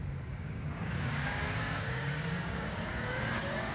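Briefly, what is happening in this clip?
Two drag cars launching down the strip, an old-school muscle car with a blower through its hood and a newer car.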